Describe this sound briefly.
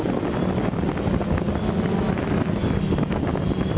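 DJI Phantom quadcopter's electric motors and propellers buzzing steadily in flight, heard from the camera mounted on the drone, with wind rushing over the microphone.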